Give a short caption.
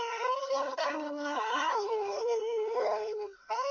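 An infant crying: long, drawn-out wails that bend in pitch, broken by a few short gasps for breath.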